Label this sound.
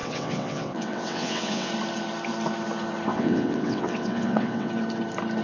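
pouring liquid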